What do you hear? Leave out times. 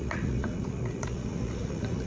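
Thick avocado pudding mixture being poured into a plastic pudding mold: a quiet, steady low hum with a few small sharp clicks and ticks scattered through it.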